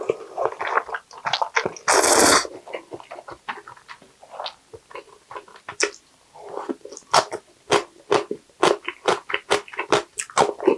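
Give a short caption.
Close-miked mouth sounds.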